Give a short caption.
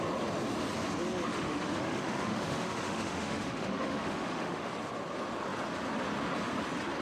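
The cars of a long mixed-freight manifest train rolling steadily past at close range: wheels running over the rails.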